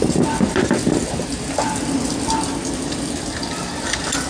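Light clicks and knocks of an electric fan motor's metal parts being handled and fitted together, several in the first second or so and one more near the end, over a steady hiss.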